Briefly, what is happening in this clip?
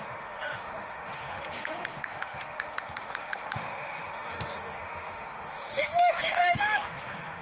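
Footballers calling and shouting to each other across an outdoor pitch, over a steady hum of outdoor noise.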